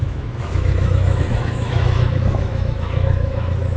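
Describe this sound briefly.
Busy street traffic.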